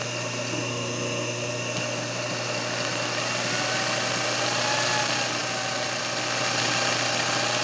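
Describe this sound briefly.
Singer 20U industrial zigzag sewing machine running steadily while stitching satin-stitch machine embroidery, its motor humming. It slows off briefly a few times as the hoop is repositioned.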